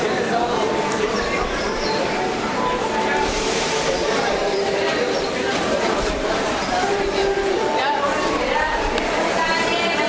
Juárez, Cuauhtémoc, Mexico City, Federal District, Mexico - drink seller
Woman inside the station selling drinks.